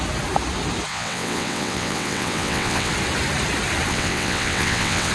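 Steady rushing of a large waterfall's falling water.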